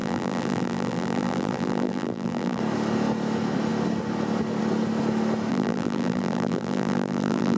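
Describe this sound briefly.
Outboard motor of a rowing coach's launch running steadily at cruising speed, pacing the crew.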